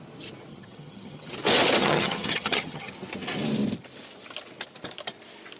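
Car collision heard from inside the car: a sudden loud crash about two seconds in, followed by a couple of seconds of crunching and rattling that die down into scattered small clicks.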